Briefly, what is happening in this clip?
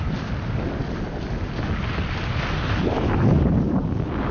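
Wind noise from the airflow of paraglider flight buffeting the camera's microphone.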